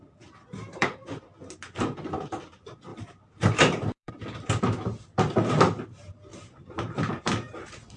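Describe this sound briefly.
Plastic top panel of a twin-tub washing machine being worked loose and lifted off the cabinet: repeated irregular knocks, clacks and rattles of plastic.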